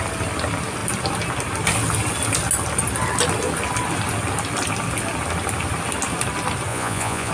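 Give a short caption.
Breadcrumb-coated bread slices deep-frying in hot oil in a kadai: steady sizzling and bubbling, with scattered crackles and a few sharper clicks.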